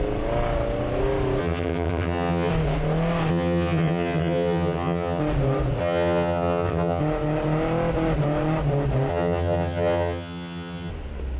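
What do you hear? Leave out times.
A 4x4's engine revving under load as it drives through soft dune sand, its pitch climbing and falling with the throttle.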